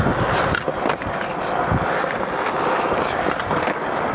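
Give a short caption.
Skateboard on 3D-printed wheels rolling over concrete, a steady rumble. Several sharp clacks of the board striking the ground are spread through it.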